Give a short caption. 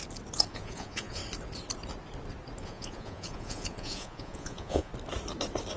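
Close-miked chewing of a mouthful of laksa-flavoured instant noodles with bean sprouts and pak choy: wet, irregular mouth clicks and soft crunches, with a few louder sharp ones.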